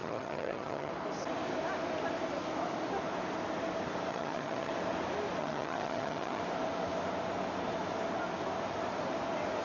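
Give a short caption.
Wind on a camcorder microphone: a steady rushing with a constant faint hum under it.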